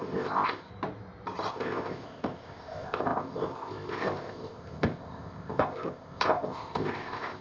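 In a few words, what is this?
spatula stirring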